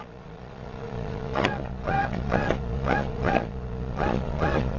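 Power window motor driving the new front door regulator of a 2003 Nissan Altima: a steady motor whine that stops about three and a half seconds in, with clicks and short squeaks from the glass and regulator mechanism, over the car's engine idling.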